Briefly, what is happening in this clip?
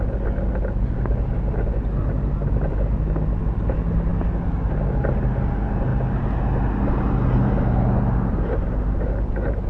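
Steady low rumble of wind on the microphone.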